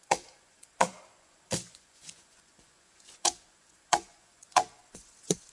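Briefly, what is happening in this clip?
An axe chopping into a log.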